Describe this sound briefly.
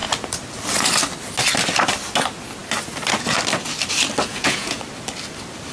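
Plastic CD jewel case and its paper booklet being handled.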